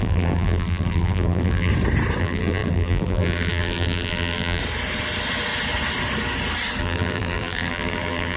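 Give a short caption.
Medical helicopter running on the ground just after landing: a loud, steady turbine and rotor noise.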